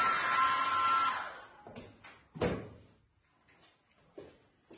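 Handheld hair dryer blowing steadily with a whine, shutting off about one and a half seconds in. Then a few scattered knocks, the loudest a single thump a little past halfway.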